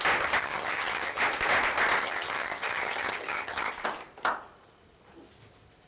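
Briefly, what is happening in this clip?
Audience applauding a speaker's introduction.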